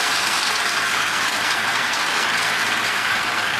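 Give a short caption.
John Deere 790 compact tractor's three-cylinder diesel running steadily with the Bush Hog rotary cutter turning.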